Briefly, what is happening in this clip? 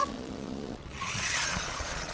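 Small electric drive motors and gearboxes of a toy remote-control tracked vehicle whining as it drives, with its tracks rumbling over gravel.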